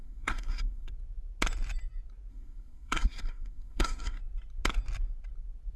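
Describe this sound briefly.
Shotgun firing birdshot, eight sharp shots in all.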